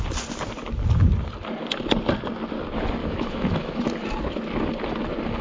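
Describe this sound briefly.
Fezzari Wasatch Peak hardtail mountain bike rolling over a loose, rocky dirt trail: tyre noise and a low rumble.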